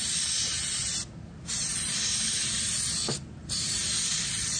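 3M Super 77 spray adhesive aerosol can spraying in three hissing bursts of about a second and a half each, with a short click at the end of the second burst.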